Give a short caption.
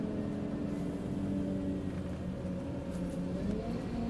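A Scania OmniCity N230UD bus heard from inside the saloon: its five-cylinder diesel and drivetrain.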